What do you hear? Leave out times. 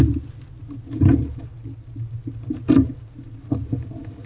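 Female barn owl shuffling and settling onto her eggs in a nest box. Her feet scratch and rustle the wood-shavings bedding, with irregular short knocks.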